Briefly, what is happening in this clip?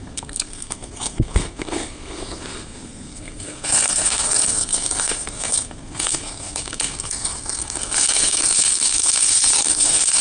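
Foil-lined plastic biscuit wrapper crinkling and tearing as it is handled and opened.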